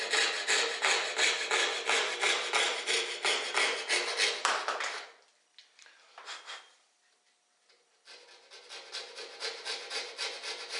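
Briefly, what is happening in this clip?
Coping saw cutting a cope profile into primed MDF baseboard, in quick back-and-forth strokes.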